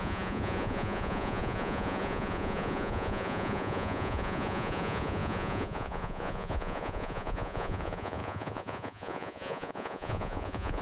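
Hurricane wind and driving rain: a dense, steady rush for the first half, then an abrupt change about five and a half seconds in to a gustier, uneven rush with crackling that rises and falls sharply.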